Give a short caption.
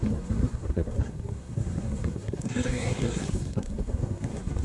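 Steady wind rumble on the microphone.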